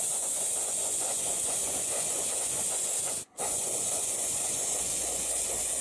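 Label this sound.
airbrush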